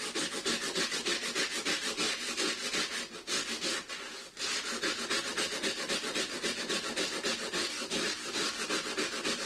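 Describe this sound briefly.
Skoy Scrub cloth scrubbed hard in rapid back-and-forth strokes over the burnt-on coffee on a drip coffee maker's warming plate, a dense, rough rubbing sound.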